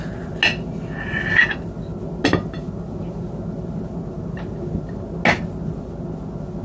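Table knife clinking and scraping on a ceramic dinner plate while food is cut and moved: about four sharp clinks, with a short scrape between the first two. A low steady hum runs underneath.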